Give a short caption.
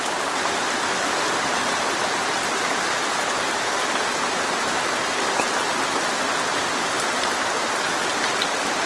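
Shallow stream current running over rock: a steady, even rush of water with faint small ticks.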